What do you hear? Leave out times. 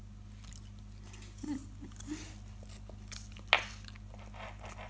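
Nine-week-old golden retriever puppy crunching and chewing small pieces of apple, with irregular crisp crunches.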